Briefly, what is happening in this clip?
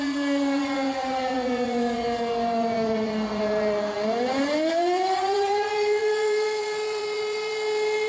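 Fire brigade alarm siren sounding the call-out for a fire.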